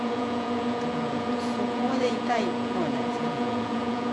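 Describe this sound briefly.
A steady machine hum, several even tones held unchanged, with faint voices in the background.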